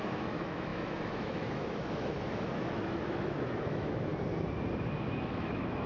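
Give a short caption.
Airbus A380-861's four Engine Alliance GP7200 turbofans running at low taxi power: a steady jet rumble and hiss.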